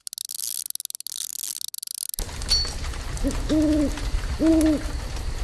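A high hiss for the first two seconds or so, then an owl hooting twice, each hoot a short held note about a second apart, over a soft outdoor background.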